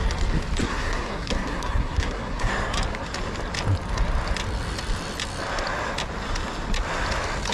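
Cyclocross bike ridden over a dirt and gravel course: tyres rolling, with frequent sharp clicks and rattles from the chain and frame over bumps, and wind rumble on the microphone.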